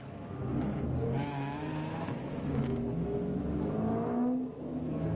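Race car engines accelerating, several rising runs of revs one after another as the cars pull away, with a brief lull near the end.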